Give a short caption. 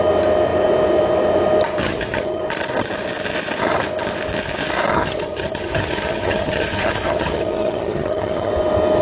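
Gasless flux-core MIG welding arc crackling and sizzling as beads are laid on a pipe, in several runs broken by short pauses, over a steady hum.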